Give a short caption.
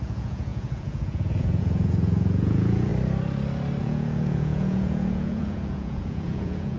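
Road traffic: a steady low rumble of engines.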